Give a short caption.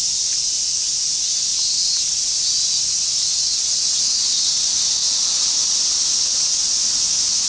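Steady high hiss of rain falling.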